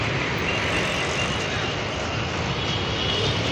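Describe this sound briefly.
Steady road traffic noise from passing cars, autorickshaws and scooters.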